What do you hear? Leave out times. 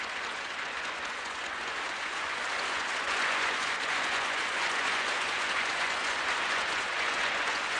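Audience applauding.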